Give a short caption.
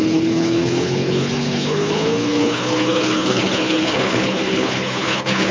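Lifted square-body Chevrolet pickup's gasoline engine at full throttle pulling a sled.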